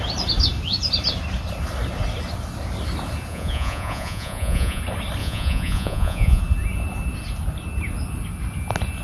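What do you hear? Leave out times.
Riverside ambience: birds chirping now and then.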